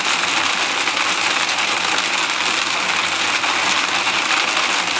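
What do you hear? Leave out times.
Hail and heavy rain drumming on a car's roof and windshield, heard from inside the cabin as a dense, steady clatter of many small hits over the car's road noise.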